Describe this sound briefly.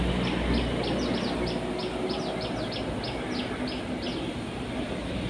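Outdoor background.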